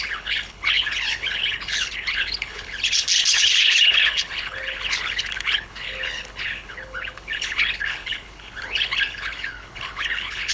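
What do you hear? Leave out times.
Budgerigars warbling and chattering in a continuous stream of chirps.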